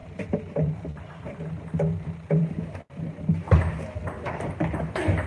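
Table tennis ball clicking sharply against the table and bats, a scattered series of short ticks as play resumes, over a steady low hum.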